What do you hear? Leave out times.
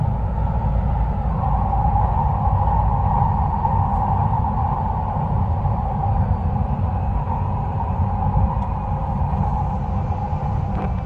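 Subway train running through a tunnel, heard from inside the car.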